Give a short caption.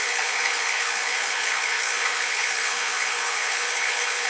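A Breville Bambino espresso machine's pump running as it pulls an espresso shot.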